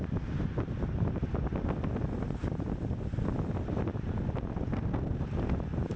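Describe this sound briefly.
Wind buffeting the microphone of a camera riding along at cycling race speed, a steady low rush.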